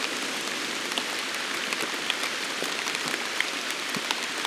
Inkartai, Lithuania, rain in cemetery
Small Inkartai willage cemetery. Rain comes
Utenos apskritis, Lietuva, 19 September